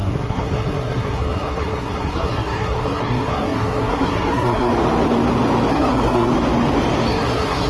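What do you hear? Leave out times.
Taiwan High Speed Rail 700T trainset pulling out along the platform.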